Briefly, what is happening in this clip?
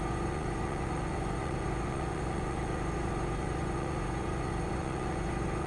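AEG Lavamat 8000 Series front-loading washing machine in its final spin, its drum held at the top speed of 1600 rpm. A steady motor whine and hum over the rush of the spinning drum, with no change in pitch.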